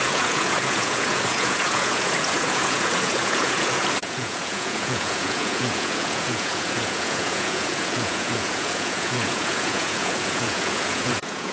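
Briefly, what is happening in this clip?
Small stream running over rocks: a steady rush of water.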